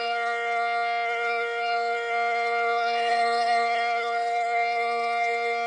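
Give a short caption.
ACA SuperBanshee civil-defense siren sounding a loud, steady blast: a held chord of several tones with no rise or fall in pitch.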